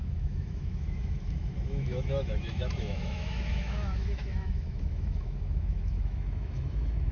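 Steady low rumble of a car's engine and tyres heard inside the cabin while driving, with faint voices about one and a half to two and a half seconds in.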